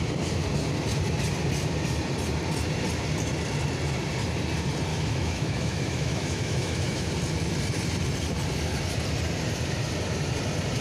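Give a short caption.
A long freight train of open-top wagons rolling past at steady speed: a continuous rumble of wheels on rail with clattering from the wagons, even throughout.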